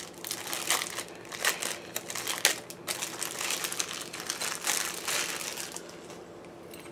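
Thin clear plastic packaging crinkling as it is handled and pulled open, a dense irregular run of crackles that dies down about five and a half seconds in.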